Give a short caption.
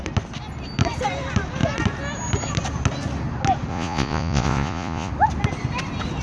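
Basketballs bouncing and thudding on an outdoor asphalt court, short sharp knocks scattered irregularly throughout, with children's voices calling out now and then.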